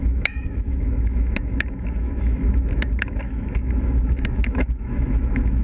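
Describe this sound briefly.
Wind rushing over the microphone of a handlebar-mounted action camera on a road bike moving at speed, with tyre and road noise underneath and a few short clicks and knocks.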